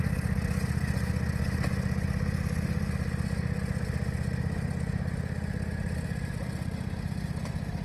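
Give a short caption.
John Deere Gator utility vehicle's engine running steadily as it drives across a field.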